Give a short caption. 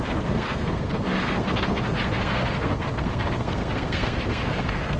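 Honda CBR250RR parallel-twin engine running under way, with wind rushing over the microphone. The wind dominates the first part, and later the engine note comes through more clearly, rising and falling as the revs change.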